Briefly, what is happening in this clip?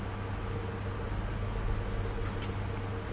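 Steady machine hum: a low drone with a fainter higher tone held over a background hiss.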